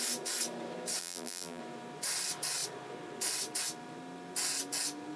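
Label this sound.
aerosol spray can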